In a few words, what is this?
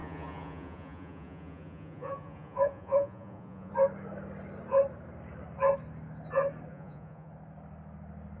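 propeller aircraft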